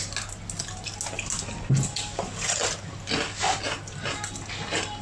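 Close-up eating sounds of people chewing and peeling cooked shrimp and crab by hand: scattered small wet clicks and crackles of shell, with a soft thump about two seconds in.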